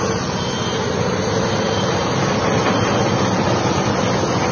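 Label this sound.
excavator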